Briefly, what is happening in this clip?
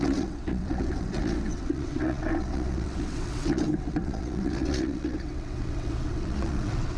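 Massey Ferguson MF50E backhoe's Perkins diesel engine running steadily under working load. A few knocks and scrapes from the bucket in the gravel.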